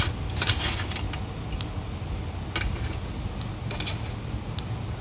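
Small glass and ceramic cartridge fuses being set down one by one into a clear plastic box: several light, separate clicks and clinks.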